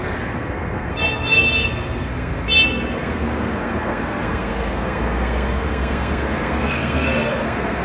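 Steady traffic noise with a low rumble. Three short high-pitched tones cut through it: about a second in, near three seconds in, and about seven seconds in.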